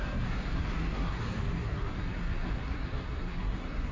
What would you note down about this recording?
in the Park, Traffic Sound, Motorcycle Sound, Pedestrians on the road, Birds singing, Binaural recordings, Zoom H4n+ Soundman OKM II